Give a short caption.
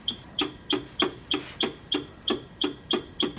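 BioTek ELx405 plate washer mechanism running faintly.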